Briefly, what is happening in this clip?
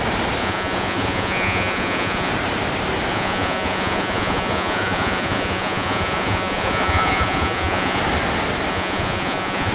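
Steady rushing water noise of an aquapark, even in level throughout.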